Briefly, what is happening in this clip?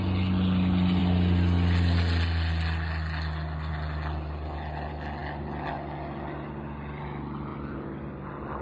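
Propeller fighter aircraft flying overhead.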